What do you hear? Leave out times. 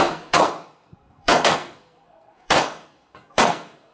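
A string of about eight handgun shots fired at an uneven pace.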